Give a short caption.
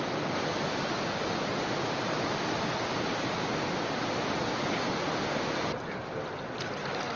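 Floodwater of the overflowing Drina river rushing past in a steady, loud churning roar of water.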